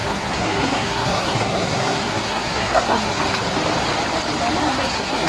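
Floodwater rushing steadily through a flooded street, a continuous even rush of flowing water.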